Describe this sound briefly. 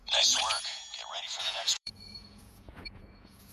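Bursts of rapid gunfire and sharp shot sounds from a mobile shooter game's soundtrack.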